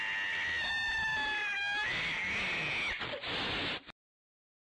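A domestic cat yowling in one long drawn-out caterwaul, its pitch wavering and then dropping, ending about three seconds in.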